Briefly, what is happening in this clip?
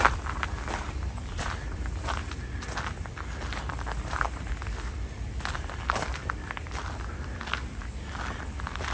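Footsteps crunching on a wood-chip path at an even walking pace.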